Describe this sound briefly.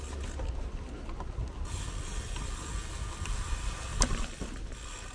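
Bicycle freewheel ratchet ticking while riding, over a steady low rumble of wind and road on the microphone.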